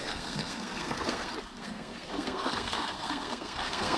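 Water splashing and sloshing at the boat's side as a hooked sturgeon thrashes at the surface beside the hull.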